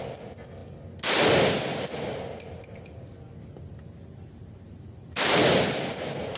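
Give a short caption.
AK-47-pattern rifle firing single shots at a slow, uneven pace.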